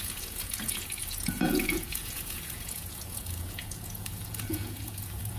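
Diced onions frying in shallow oil in a frying pan, a steady sizzle with fine crackles, while they are scooped out with a slotted spoon. A few knocks of the spoon against the pans, the sharpest a little under one and a half seconds in.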